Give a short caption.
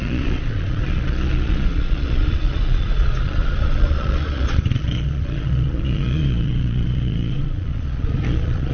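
Street traffic: cars and motorcycles running and passing, a steady low rumble with a few faint clicks.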